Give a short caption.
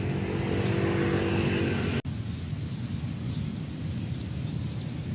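Street traffic: the engines of passing cars and motorbikes.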